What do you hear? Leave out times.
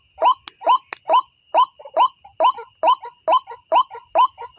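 White-breasted waterhen calling.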